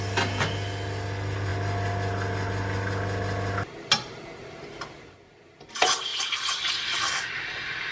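Home espresso machine's pump running with a steady hum as water flows from the group head, stopping with a click about three and a half seconds in. Light metallic clinks follow, and near the end comes a louder whooshing sound that falls in pitch.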